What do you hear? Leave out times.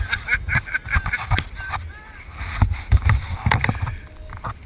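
Voices shouting and whooping outdoors, mixed with irregular thumps and scuffs against the action camera's microphone.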